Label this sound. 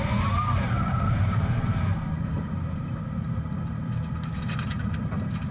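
car tyres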